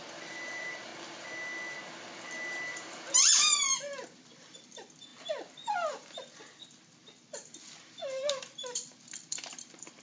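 Dog whining: one loud, high whine falling steeply in pitch about three seconds in, then a string of shorter, quieter whimpers.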